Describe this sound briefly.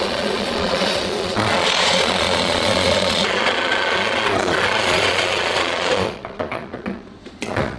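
Benchtop drill press running.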